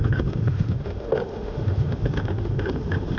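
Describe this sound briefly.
Bicycle tyres rolling over a gravel and dirt path, a steady crunching rumble with the bike rattling, broken by a few sharp knocks from bumps.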